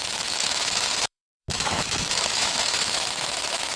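Airsoft guns firing, a rapid, even clicking rattle, with a brief dropout a little over a second in.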